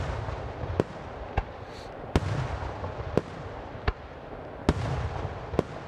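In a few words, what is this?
fireworks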